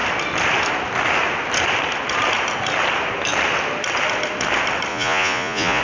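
Audience clapping in unison to a steady beat of about two claps a second.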